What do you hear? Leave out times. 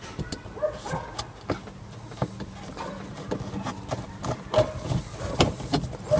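Hand screwdriver driving a self-tapping screw into the dashboard crossbar: scattered light clicks and scrapes, with faint short squeaks.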